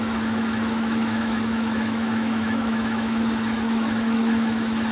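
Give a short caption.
Vitamix Total Nutrition Center blender running steadily at one pitch, blending a green vegetable smoothie with protein powder.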